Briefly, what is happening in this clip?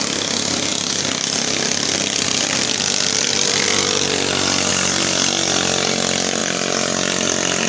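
Small single-cylinder racing-boat engines running hard and steadily, a high buzzing drone.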